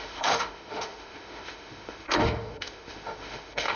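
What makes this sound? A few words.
car bonnet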